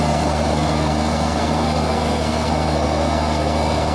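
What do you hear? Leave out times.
Ford TW25's six-cylinder turbo diesel working hard under the load of a four-furrow plough, running steadily through a straight-pipe exhaust.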